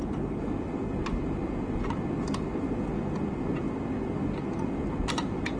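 Scattered light clicks from the Maisto 1/18 scale diecast Shelby GT500 model as a fingertip works at the front edge of its hood, over a steady low room hum.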